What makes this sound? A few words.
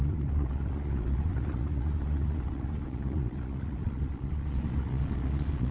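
truck engine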